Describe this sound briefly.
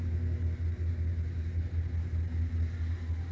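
Freight train passing at close range.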